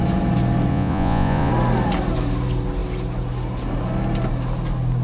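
Sailing yacht's inboard engine running steadily while manoeuvring off a pontoon, its revs rising and falling back about one and a half seconds in and again a little later, with a few light clicks.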